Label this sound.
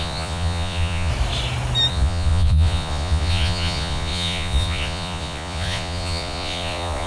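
bird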